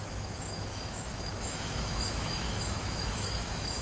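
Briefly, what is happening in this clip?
Night chorus of crickets and other insects: steady high-pitched trilling with a regularly pulsing high call, over a low steady hum.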